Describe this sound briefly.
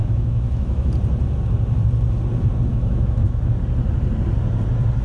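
High-speed passenger boat's engines running steadily under way, heard from inside the cabin as a constant low drone with hull and water noise.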